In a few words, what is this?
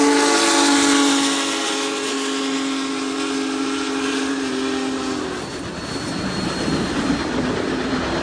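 steam train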